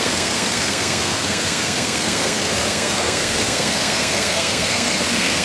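Waterfall's falling water making a steady, even rush.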